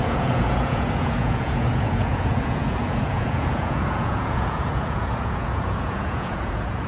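Steady hum of city traffic, an even background noise with no single vehicle standing out.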